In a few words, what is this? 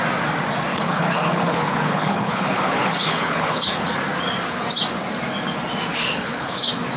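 bird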